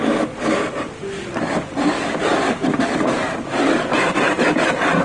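Damp cloth rag rubbing and scrubbing the bare wooden boards inside an antique trunk in irregular back-and-forth strokes, wiping off dirt.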